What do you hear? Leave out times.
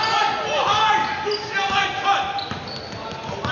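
Basketball game in a gym: spectators and players talking over one another, with a basketball bouncing on the hardwood floor now and then, echoing in the large hall.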